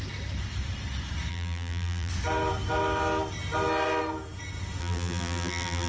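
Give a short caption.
Diesel-hauled train approaching and passing, with the locomotive's air horn sounding five blasts.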